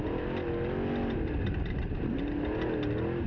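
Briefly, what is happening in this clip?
Off-road Trophy truck engine at full throttle, revving hard with its pitch climbing and dropping again and again.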